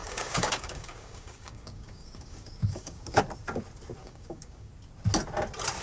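Rummaging in a low wooden cupboard: scattered knocks, clicks and rustles of things being shifted, with louder ones about three and a half seconds in and a cluster near the end.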